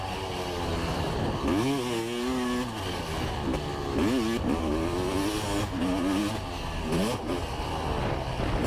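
Kawasaki KX500's two-stroke single-cylinder engine under hard riding, its pitch climbing and dropping about four times as the throttle is opened and rolled off.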